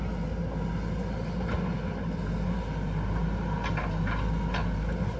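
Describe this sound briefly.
JCB backhoe loader's diesel engine running steadily under work, with a few sharp knocks and clanks scattered through it.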